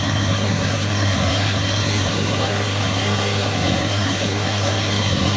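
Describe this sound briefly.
Jet engines of a twin-engine widebody airliner running at taxi power, a steady rushing whine.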